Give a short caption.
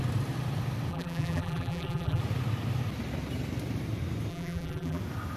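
Motor vehicle engines running steadily, a low even hum.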